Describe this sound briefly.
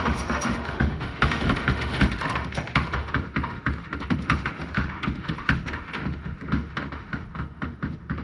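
A truck with its engine pulled rolling away downhill, giving a dense run of knocks and clatter that fades as it goes; the owner puts the poor roll down to its driveshaft flopping around.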